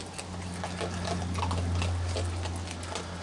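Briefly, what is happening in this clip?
Raccoons chewing dry kibble and sunflower seeds: an irregular scatter of small sharp crunches and clicks over a steady low hum.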